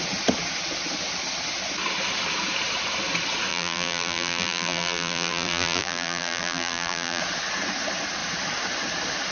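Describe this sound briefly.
Forest stream water running and trickling over rocks, a steady soft hiss, with a few faint taps.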